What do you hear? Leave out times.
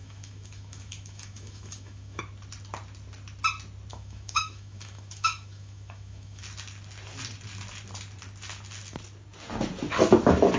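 Dog chewing a squeaky plush toy.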